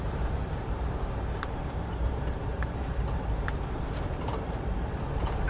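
Motorhome driving slowly on a dirt road, heard from inside the cab: a steady low rumble of engine and tyres, with a few sharp clicks scattered through it.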